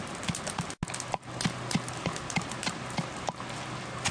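Knife chopping on a cutting board in steady, even strokes, about three a second.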